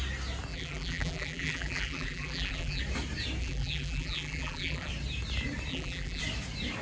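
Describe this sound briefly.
Young chicks cheeping continuously.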